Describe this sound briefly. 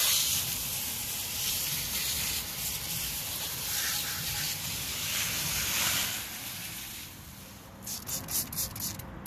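Wheel cleaning.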